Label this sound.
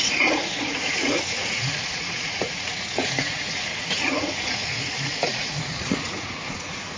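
frying food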